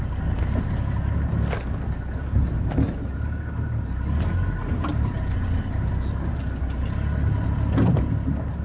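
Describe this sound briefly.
Safari vehicle driving on a rough dirt track, its engine running as a steady low rumble with scattered knocks and rattles from the bumps.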